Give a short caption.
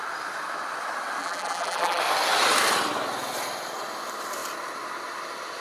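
Road traffic going by: vehicle noise swells and fades.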